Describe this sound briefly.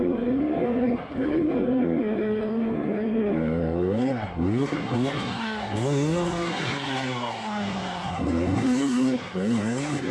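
KTM 300 EXC's two-stroke single-cylinder engine under way on a trail.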